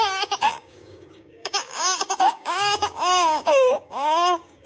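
A baby laughing hard in a run of short, high-pitched bursts, pausing for under a second about half a second in before laughing again.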